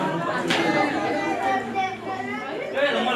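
Several people talking at once: overlapping conversational chatter, with one voice coming through louder near the end.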